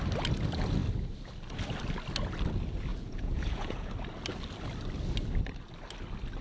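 Wind buffeting the microphone aboard a small boat under way, with water splashing against the hull in scattered sharp slaps.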